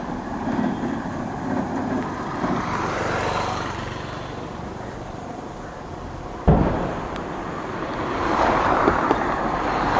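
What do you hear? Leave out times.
Car driving on a road: steady road and engine noise that swells and fades.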